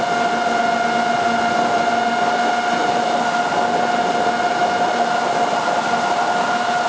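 FPV quadcopter's electric motors and propellers whining at a steady pitch over a constant hiss, holding an even throttle.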